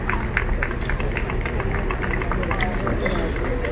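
Scattered hand claps from a small arena audience applauding, with people talking nearby.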